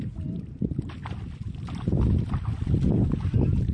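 Splashing in shallow river water, with wind rumbling on the microphone; the splashing gets louder about halfway through.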